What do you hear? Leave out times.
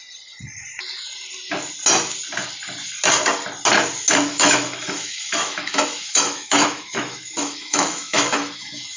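Flat steel spatula clanking and scraping against a stainless steel kadai while food in oil is stirred.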